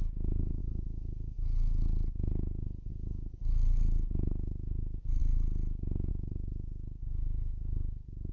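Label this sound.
cat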